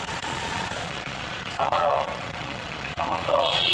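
A man speaking short phrases into a handheld microphone, about two seconds in and again near the end, over a steady low background rumble.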